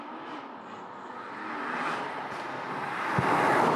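Tuned 710 bhp BMW M2 Competition, its twin-turbo straight-six on big hybrid turbos, accelerating hard toward the microphone and going past close by. The engine note climbs in pitch and the sound builds steadily louder to a peak near the end as the car passes.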